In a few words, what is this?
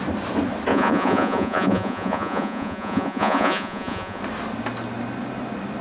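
bed movement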